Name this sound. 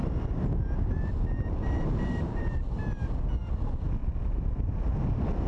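wind noise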